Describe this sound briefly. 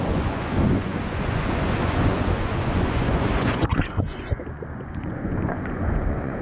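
Flood-level whitewater rushing around a kayak running a river waterfall and rapids, heard close up from the paddler's chest.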